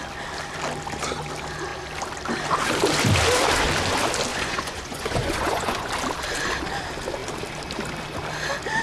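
Sea water lapping and trickling over a low steady drone, with a louder wash of water about two and a half seconds in.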